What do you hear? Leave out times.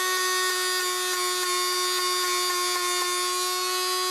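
Handheld rotary tool with a sanding drum running at a steady, unchanging whine as it sands the worn rubber toe of a climbing shoe, roughening the old rubber so a rubber-paste patch will bond.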